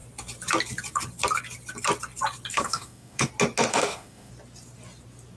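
Paintbrush clinking and tapping against a water jar as it is rinsed: a quick, irregular run of light taps that stops about four seconds in.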